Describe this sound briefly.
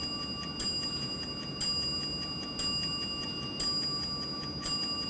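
Man-nen dokei mechanical clock ticking quickly and steadily.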